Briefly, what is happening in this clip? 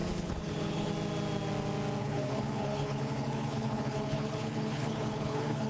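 DJI Phantom 2 quadcopter's four electric motors and propellers whirring steadily in flight, heard close up from the camera slung under it, the pitch wavering slightly as the drone manoeuvres.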